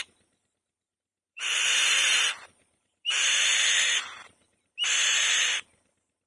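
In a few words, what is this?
kite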